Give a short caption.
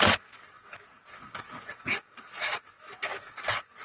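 Scattered light clicks, knocks and scrapes of kitchen utensils being handled during cooking.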